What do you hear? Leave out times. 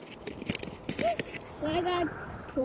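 Paper seed packet being torn open and crinkled between the fingers: a quick run of sharp crackles and rips.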